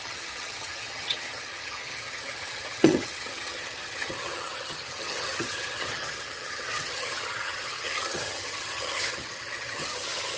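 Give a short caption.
Chicken pieces frying with a quiet sizzle in oil in a pressure cooker pot as a silicone spatula stirs them with chopped garlic and onion.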